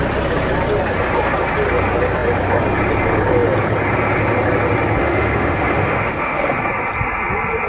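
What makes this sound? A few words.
voices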